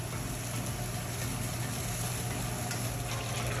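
Steady roar of a high-flame gas wok burner with a constant low hum, as chilli paneer gravy sizzles in the wok.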